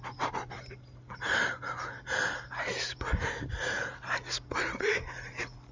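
A man's heavy, rapid panting and gasping close to a phone's microphone: a rush of adrenaline right after shooting a buck with a bow. One gasp about four and a half seconds in is louder than the rest.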